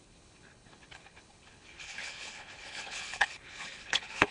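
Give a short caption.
Rustling and crunching in two stretches, footsteps through dry leaf litter, with a few sharp clicks and knocks from handling the handheld camera.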